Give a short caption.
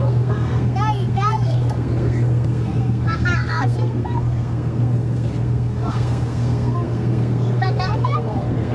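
A boat's engine running with a steady low hum, with snatches of people's voices over it several times.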